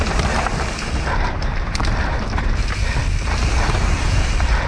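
Wind buffeting the microphone and tyres rumbling over a dirt trail as a Propain Tyee enduro mountain bike rolls downhill, with a few short rattles about one to one and a half seconds in.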